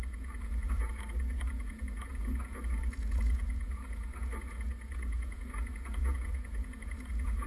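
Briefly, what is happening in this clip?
Steady low rumble of wind buffeting the microphone of a camera moving along a dirt trail, with a faint steady hum and scattered light ticks over it.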